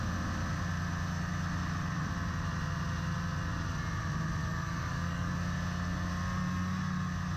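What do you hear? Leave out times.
Snowmobile engine running steadily while riding along a trail.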